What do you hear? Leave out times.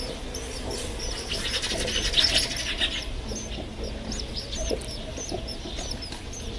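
Sparrows chirping in a nest box during a feeding: short, high-pitched cheeps repeated throughout, crowding into quick flurries several times.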